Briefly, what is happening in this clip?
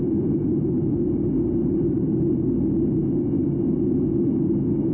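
Steady cabin noise inside a Boeing 737-800 airliner in flight: an even, unbroken rumbling hum, with a faint steady high whine above it.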